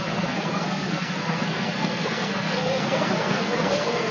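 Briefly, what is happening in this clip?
People's voices talking in the background, unclear chatter, over a steady low hum.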